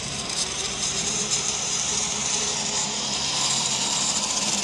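Zip-line trolley pulley running along a steel cable, a steady whirring hum with a hiss over it.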